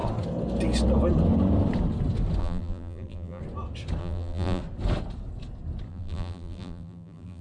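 Van engine and road noise heard from inside the cab, the engine note rising as the van pulls away, with a few faint knocks as it crosses the bridge.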